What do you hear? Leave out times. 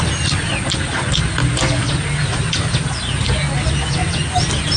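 Close-up eating sounds of chicken eaten by hand: irregular sharp chewing clicks and lip smacks, over a steady low rumble and faint bird chirps.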